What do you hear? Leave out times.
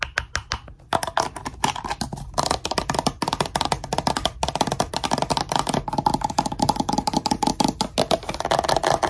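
Fast fingernail tapping and scratching on hard plastic bottles. It is a dense, irregular clatter of clicks.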